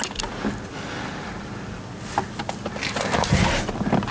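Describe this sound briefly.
Scattered clicks, knocks and rustles of handling and movement inside a car's cabin, over a faint steady low hum.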